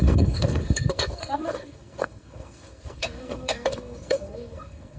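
A metal spoon stirs a dry, crumbly mixture in an aluminium pot. It starts with a loud scraping rustle, then a few sharp clinks of the spoon against the pot's side.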